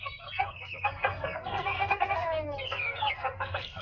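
A flock of chickens clucking and chirping all at once, a dense, unbroken chatter of many short calls.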